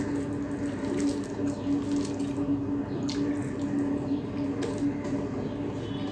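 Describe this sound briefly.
Fingers kneading and mixing red spinach fry into rice on a plate: wet squishing with many small irregular clicks, over a steady low hum.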